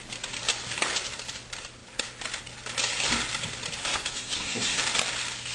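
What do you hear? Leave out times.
Plastic vertical blind slats clattering and clicking against each other as a small child pushes through them, in irregular rattling bursts.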